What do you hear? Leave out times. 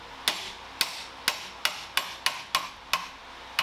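Hammer blows driving the old driveshaft mid-shaft bearing off the shaft through a large socket, with the shaft held in a vise.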